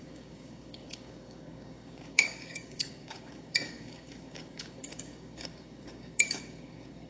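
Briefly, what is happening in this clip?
Close-up eating sounds: chewing, with a metal fork clinking sharply against a glass bowl now and then. The clinks come in two clusters.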